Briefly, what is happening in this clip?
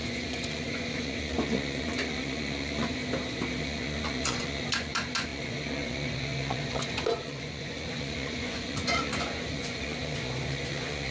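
Kitchen utensils clinking and knocking against a steel stockpot over a steady kitchen hum.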